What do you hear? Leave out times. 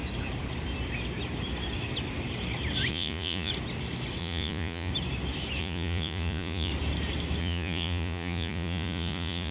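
Many wild birds chirping and calling at once in the African bush, a dense scatter of short, quick high notes over a steady low background noise.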